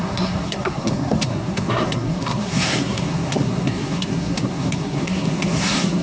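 Turn-signal indicator of a Honda CR-V ticking steadily inside the cabin, about two clicks a second, over a faint low hum of the engine.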